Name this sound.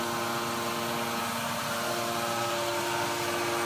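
hydraulic pump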